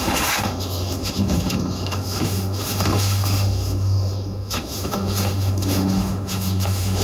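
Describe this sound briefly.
Scattered clicks and knocks of a ratchet and power bar on a Ford Transit's serpentine-belt tensioner, and the belt being handled at the pulleys.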